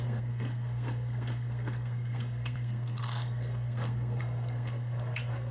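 Biting into and chewing crispy deep-fried perilla-leaf tempura: a run of irregular crisp crunches, heard up close.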